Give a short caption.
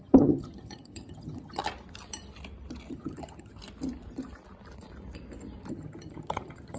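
Two dogs eating dry kibble from a ceramic bowl: irregular crunching and clinks of kibble and teeth against the bowl.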